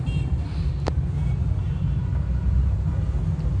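Steady low rumble inside a car's cabin, with one sharp click about a second in.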